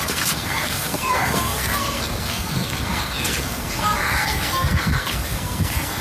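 Birds chirping and calling over a faint outdoor background, with a few dull thuds of a spade chopping into a pile of mud and straw about two-thirds of the way through.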